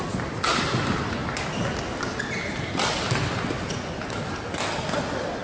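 Badminton rally: rackets striking the shuttlecock four times, one to two seconds apart, over a steady arena background hum.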